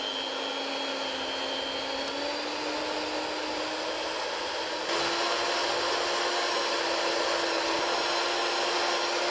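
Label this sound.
hand mixer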